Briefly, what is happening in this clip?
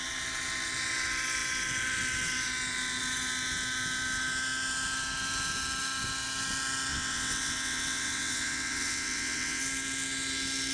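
Miniature Aircraft X-Cell 90 RC helicopter's glow-fuel engine and rotors running at a steady high pitch in flight.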